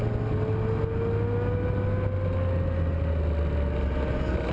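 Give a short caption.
Onboard a motorcycle at speed on a racetrack.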